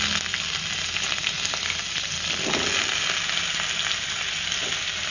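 Sliced ivy gourd and potato sticks sizzling in hot oil in a kadai. The hiss jumps up as the vegetables go in and then holds steady and loud.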